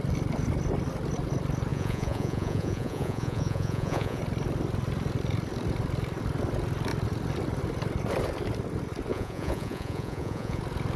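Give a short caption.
Motor vehicle driving along a dusty dirt road: a steady low engine drone with road rumble and wind rush.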